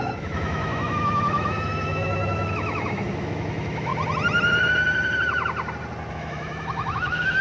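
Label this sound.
screaming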